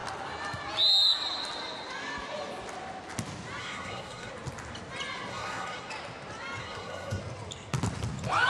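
Indoor volleyball rally: a referee's whistle blows about a second in, then come ball strikes and sneaker squeaks on the court. Near the end a second whistle ends the point as the crowd starts cheering.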